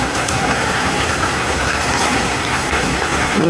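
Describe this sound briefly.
Oil sizzling and crackling steadily as vegetable fritters deep-fry in a pan.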